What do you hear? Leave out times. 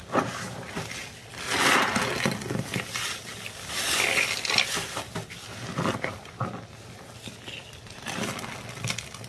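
Gloved hands squishing and smearing wet, foamy paste, with bubbles crackling. The squishes come in irregular pushes.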